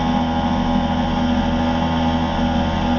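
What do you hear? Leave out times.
Scooter engine running at a steady pitch while the scooter is ridden along the road, with a constant rushing noise from the road and the air.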